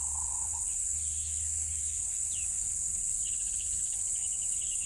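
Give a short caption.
Crickets trilling in a steady, high-pitched drone.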